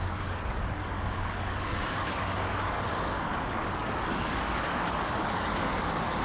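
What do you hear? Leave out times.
Road traffic noise.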